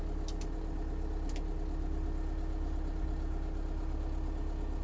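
Siromer MK40's 40-horsepower four-cylinder diesel engine idling steadily, heard from inside the cab, with a few light clicks in the first couple of seconds.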